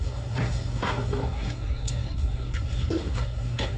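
A few light knocks and taps from hand-coating cheese sticks: a stick being worked in egg wash and moved between plastic bowls. They sound over a steady low hum.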